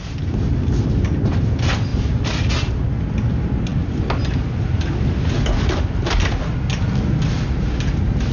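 Front door being closed and locked: keys jangling and clicking in the lock, with one sharp knock about six seconds in, over a steady low rumble.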